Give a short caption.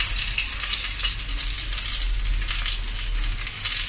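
Threadfin fish fillet sizzling as it pan-fries in hot oil in a wok, a steady hiss.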